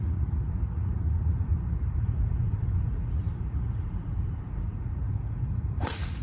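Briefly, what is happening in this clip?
Steady low wind rumble on the microphone.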